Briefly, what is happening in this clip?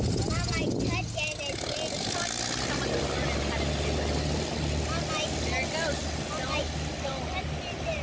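Light propeller airplane's engine passing close by.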